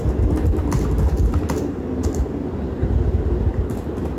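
Computer keyboard clicking: a handful of scattered keystrokes at uneven spacing.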